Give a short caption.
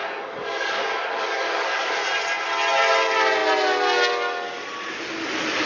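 Norfolk Southern B32-8 diesel locomotive passing at close range, its multi-chime air horn blowing for a road crossing, with wheels clattering over the rails.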